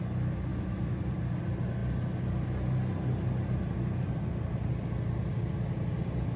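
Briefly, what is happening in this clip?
ATV engine running steadily while under way, its pitch wavering a little as speed changes.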